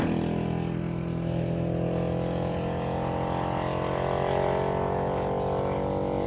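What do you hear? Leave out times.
Domestic cat purring loudly and steadily right at the microphone, a continuous motor-like rumble.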